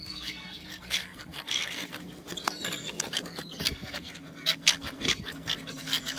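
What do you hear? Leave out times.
A flock of gulls calling repeatedly, short high squealing calls, while flying close around the microphone. A steady low hum runs underneath.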